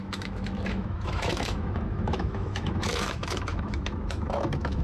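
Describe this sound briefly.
Plastic drink bottles and cans handled and fed one after another into a TOMRA reverse vending machine: many quick crinkles of thin plastic, clicks and knocks, over a steady low hum.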